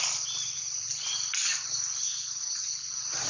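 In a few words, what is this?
insects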